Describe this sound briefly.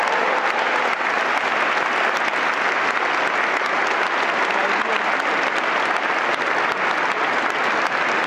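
Large concert audience applauding, a dense, even clapping that holds steady throughout.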